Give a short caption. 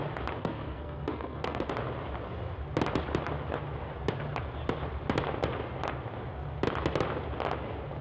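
Fireworks display.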